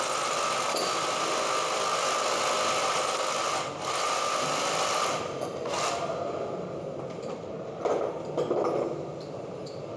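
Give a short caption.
Handheld electric drill boring into a wall: several short bursts.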